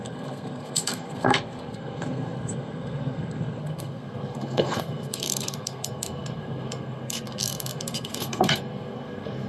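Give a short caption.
A wooden craft stick being cut.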